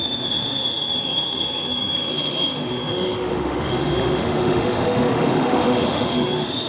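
Passenger coaches of an express train rolling past on a curve: steel wheels squealing against the rails in a high, steady tone over the rumble of wheels on track. The squeal steps slightly higher about halfway through.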